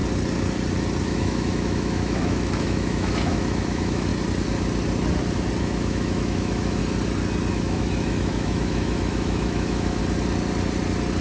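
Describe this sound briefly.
Hydraulic excavator's diesel engine running steadily during demolition, with a few short sharp knocks and cracks as the bucket works at the house's wooden structure.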